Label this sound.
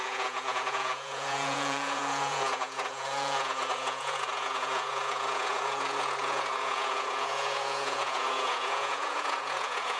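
angle grinder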